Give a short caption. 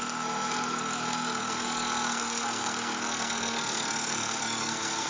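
Fleischmann toy tin table saw, belt-driven by an electric drill, running at speed with a steady motor whine.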